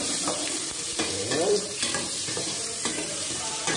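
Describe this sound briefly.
Sliced onion and tomato sizzling in a stainless steel pot as a metal spoon stirs them. The spoon clinks and scrapes against the pot several times over the steady sizzle.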